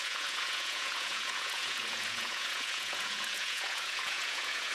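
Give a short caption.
Whole chicken deep-frying in hot oil in an aluminium pot: a steady sizzling hiss.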